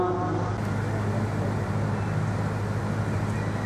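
A man's voice over a microphone trails off in the first half second. After it comes a steady background noise with a constant low hum.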